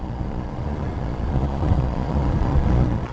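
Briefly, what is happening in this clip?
Low rumbling noise on a camcorder's built-in microphone while the camera moves along a gravel road.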